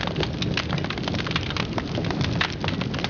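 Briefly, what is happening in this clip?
Dense, steady crackling and hiss over a low rumble, without pauses.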